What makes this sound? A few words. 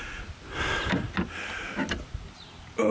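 man's sigh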